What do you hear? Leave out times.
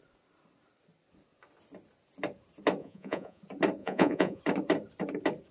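Handling noise from a submersible well pump and its parts on a truck tailgate: a quick run of clicks and knocks, a short scrape.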